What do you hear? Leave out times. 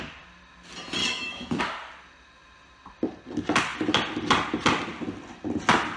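Hammer tapping on a flooring pull bar to draw a vinyl plank tight at the wall, closing the joint.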